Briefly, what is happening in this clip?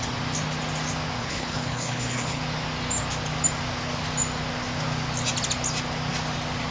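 Ruby-throated hummingbirds giving scattered short, high chips and a few quick bursts of rapid chattering, the aggressive calls of birds squabbling over a feeder. A steady low hum runs underneath.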